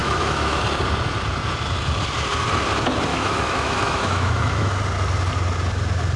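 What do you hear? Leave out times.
Motor scooter running steadily as it rides along.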